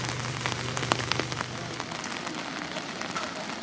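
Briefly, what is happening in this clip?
Rain falling on a wet street.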